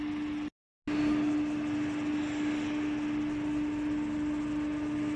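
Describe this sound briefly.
Hydraulic cutterhead for a submersible dredge pump, driven by a hydraulic power pack and turning in the air: a steady hum with a level mechanical noise.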